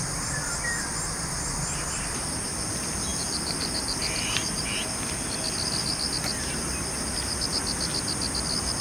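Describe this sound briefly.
Crickets and other field insects chirping continuously.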